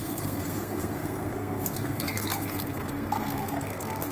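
Chicken stock (yakhni) trickling from a plastic bowl into a small steel tumbler as it fills, over a steady low hum.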